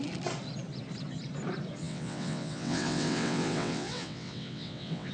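Oars of a rowing boat dipping and pulling through river water, with splashing and dripping; a louder, hissing splash comes about three seconds in and lasts over a second.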